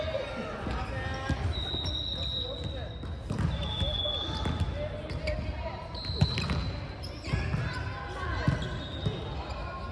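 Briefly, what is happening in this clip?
Indoor volleyball play echoing in a large gym: the ball is struck and hits the court a few times, and players shout and call out. Short high squeaks, typical of shoes on the wooden floor, come several times.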